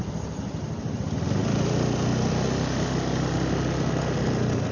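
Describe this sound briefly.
Motorcycle engine running as it is ridden.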